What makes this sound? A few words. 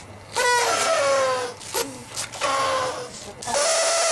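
party horn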